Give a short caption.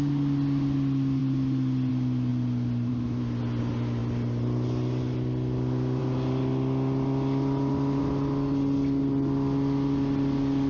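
2020 Suzuki Hayabusa's 1340 cc inline-four engine running under way at a steady engine speed.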